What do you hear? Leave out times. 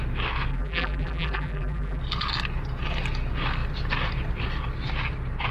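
Mister Potato sweet potato crisps being crunched and chewed in the mouth: a steady run of crackly crunches.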